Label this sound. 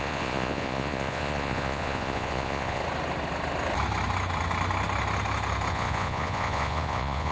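truck engine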